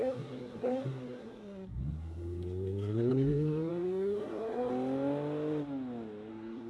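2022 Lexus IS 350's 3.5-litre V6 through a muffler-delete exhaust with the stock resonators kept. Two quick revs while parked. After a cut, a long full-throttle pull with the pitch rising for about four seconds as the car accelerates away, then the pitch drops and settles to a steady lower note near the end.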